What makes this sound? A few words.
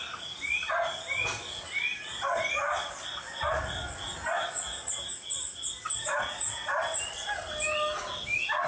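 dog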